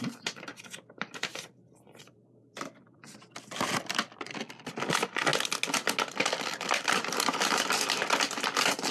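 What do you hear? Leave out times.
Thin clear plastic packaging crinkling and crackling as it is handled and pulled open, dense and continuous with a few short pauses.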